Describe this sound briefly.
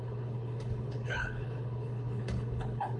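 A steady low hum.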